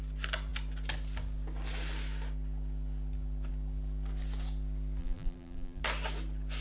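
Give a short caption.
Cardboard CD sleeves and a plastic jewel case being handled and slid across a wooden tabletop: scattered rustles and scrapes.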